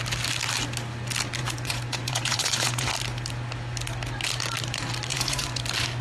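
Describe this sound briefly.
Clear plastic bags of minifigure parts crinkling as hands handle them, in irregular crackles, over a steady low hum.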